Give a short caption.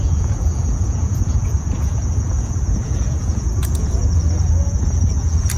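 Insects calling in a steady, high-pitched pulsing chorus over a low rumble.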